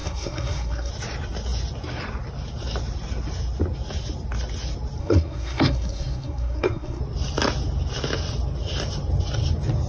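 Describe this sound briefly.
Hands squeezing and crumbling handfuls of baking soda powder: faint soft crunching and rustling, broken by a few sharper crunches.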